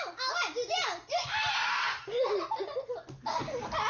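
Young girls laughing and squealing in high voices, with a burst of loud, breathy laughter about halfway through.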